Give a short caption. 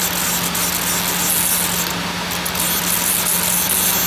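Small RC helicopter tail servo buzzing steadily as it strains against a binding tail linkage at full rudder travel: the servo limit is set past where the linkage stops.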